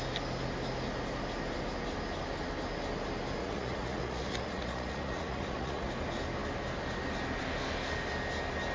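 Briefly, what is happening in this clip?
Parked EMD diesel locomotives (F-units and an SD50-2) idling: a steady low diesel hum with held low tones, growing gradually louder.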